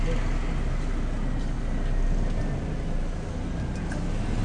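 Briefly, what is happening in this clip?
Steady low engine rumble and road noise inside the cabin of a vehicle driving slowly along a town street.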